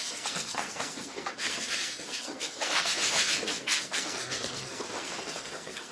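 Rubber squeegee scraping and swishing over wet, soapy floor tiles in irregular strokes.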